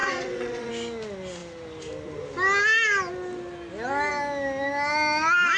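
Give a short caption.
Domestic cats yowling at each other in a face-off.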